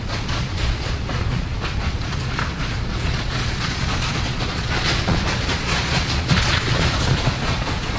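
Dry fall leaves rustling and crackling in quick, irregular little clicks, growing louder about halfway through.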